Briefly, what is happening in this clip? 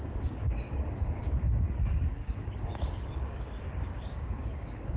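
Wind rumbling and buffeting on the microphone.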